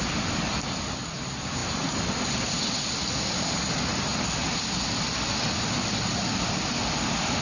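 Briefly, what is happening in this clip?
Steady hiss of rain over city traffic on wet pavement.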